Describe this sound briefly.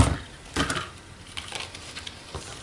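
Rustling and light taps as a cardstock paper stocking and a striped ribbon are handled and the ribbon is wrapped around it.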